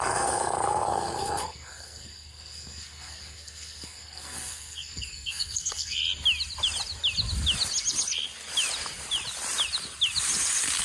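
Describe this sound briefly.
Elephant calls.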